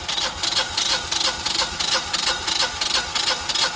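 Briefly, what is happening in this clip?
A Generac standby generator's two-cylinder engine being turned over by its electric starter with the spark plugs out, for a compression test. A few light clicks.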